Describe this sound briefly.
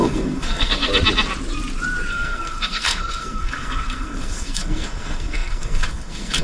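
Livestock bleating.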